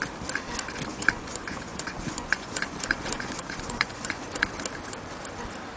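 Antique Willcox & Gibbs chain-stitch sewing machine running slowly, its mechanism clicking evenly about three times a second as it sews a scrap of cloth.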